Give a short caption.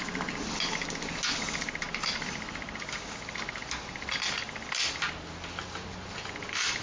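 Steel timing chain links clinking as the chain is handled and fitted at the front of an engine block: scattered, irregular light metallic clicks, about a dozen and a half.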